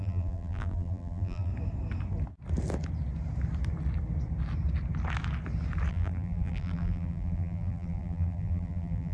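Steady low rumble of wind on the microphone, with a few faint high chirps; the sound cuts out briefly about two and a half seconds in.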